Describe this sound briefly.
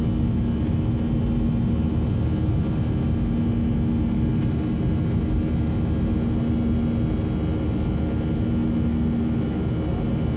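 Boeing 737-300 cabin noise during the climb after takeoff: the CFM56 jet engines and rushing air make a loud, steady drone with a low hum held under it.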